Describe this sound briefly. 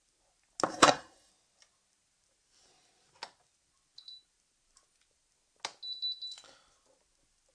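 Clicks, knocks and a longer clatter of handling as a LiPo battery lead and connectors are unplugged and plugged back in.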